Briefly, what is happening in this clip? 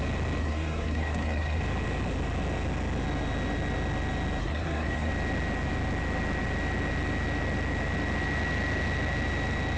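Helicopter engine and rotor noise heard from on board, a steady unbroken low hum with thin high tones held constant over it.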